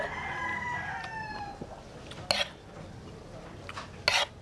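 A rooster crows once, a call of about two seconds that drops slightly at its end. Then a metal spoon clinks twice against a plate.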